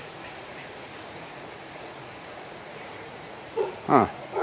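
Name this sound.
chicken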